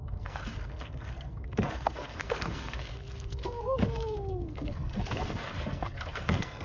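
A small hooked California halibut being reeled up beside a kayak, splashing and thrashing at the water's surface, with short clicks and splashes over a steady low wind rumble. A brief wavering cry rises and falls about three and a half seconds in.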